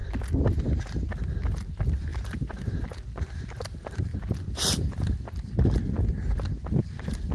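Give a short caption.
Running footsteps on an asphalt road, a quick, steady rhythm of footfalls, over a low rumble of wind and handling noise on the camera's microphone.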